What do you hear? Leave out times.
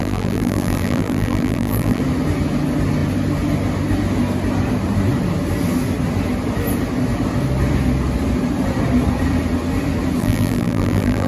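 Vintage stationary engine running steadily: a loud, even mechanical rumble with no change in speed.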